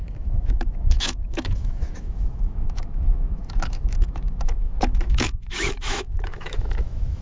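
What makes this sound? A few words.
impact wrench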